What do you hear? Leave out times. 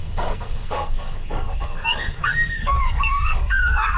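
A decoy dog and a coyote fighting.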